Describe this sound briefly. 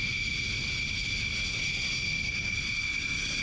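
Jet engines of fighter aircraft on deck running at idle: a steady high turbine whine with a low rumble beneath, unchanging throughout.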